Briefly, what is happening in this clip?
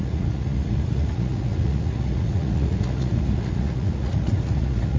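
Steady low rumble of a jet airliner's engines and rushing air, heard from inside the cabin during landing.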